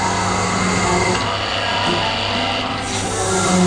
Berlin, Hobrecht- / Bürknerstr. - Bürknereck
barkeeper prepares orange juice. early evening, no guests except the recordist.
Berlin, Germany, 29 September